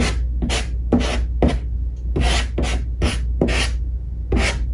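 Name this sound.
pastel stick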